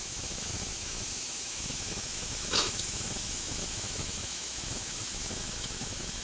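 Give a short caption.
Slices of pork belly sizzling on an electric grill pan: a steady high hiss.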